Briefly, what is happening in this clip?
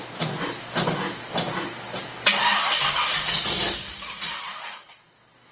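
Repeated attempts to start the Suburban's carbureted engine.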